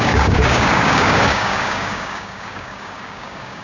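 Audience applauding at the end of a speech. The clapping dies away over about two seconds, with a couple of low thumps near the start.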